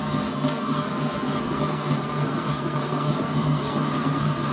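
Electric stand mixer running steadily, its motor humming as it whips egg whites into a stiff foam. The machine vibrates on an unsteady table.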